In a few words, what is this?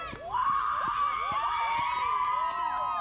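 cheering team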